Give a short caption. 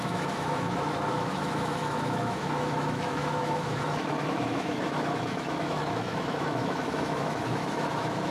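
Boat engine running steadily at a constant pitch while the sailboat motors through the moorings.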